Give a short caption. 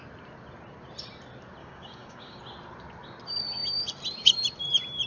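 Songbirds chirping and trilling faintly.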